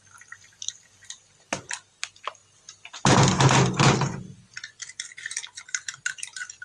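Hot water poured faintly from a kettle into a mug at the start, then a few light knocks. About three seconds in comes a loud thump of handling lasting about a second. After it, a plastic spoon stirs coffee in the mug, making a quick run of light clicks and scrapes.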